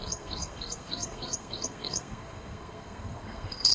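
A small bird calling, a quick run of about eight rising chirps. Near the end a much louder, high ringing with rattling strokes cuts in.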